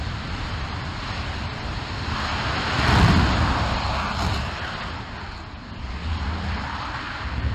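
RS-25 liquid-hydrogen/liquid-oxygen rocket engine firing on its test stand: a steady rushing noise with a deep rumble under it, loudest about three seconds in, then tailing off near the end as the firing winds down.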